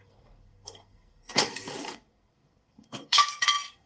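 A screwdriver loosens the screw on a mini-split outdoor unit's electrical access cover with faint ticks, then come two loud scraping, clattering bursts as the cover is worked off the unit and handled.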